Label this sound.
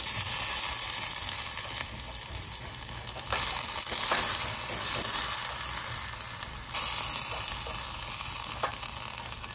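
sizzling meat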